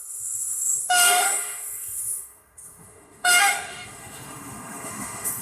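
Diesel locomotive horn sounding two short blasts, one about half a second in and another about three seconds in, over the low rumble of the locomotive passing on the track.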